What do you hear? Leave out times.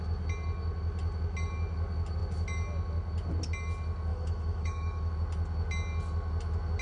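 Diesel locomotive engine idling with a heavy, steady low drone as it moves slowly.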